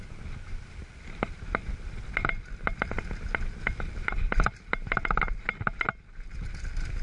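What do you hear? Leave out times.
Mountain bike rolling down a rough gravel and dirt track: a steady low rumble of tyres and wind.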